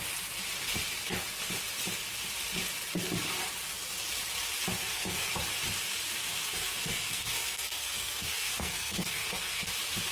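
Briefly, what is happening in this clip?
Rice sizzling as it is stir-fried in a nonstick frying pan, turned and scraped with a wooden spatula. There are scattered knocks of the spatula against the pan.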